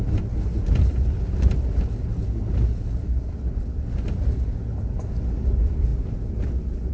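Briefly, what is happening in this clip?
Car driving slowly along a narrow country lane, heard from inside: a steady low engine and road rumble with occasional knocks and bumps from the uneven surface.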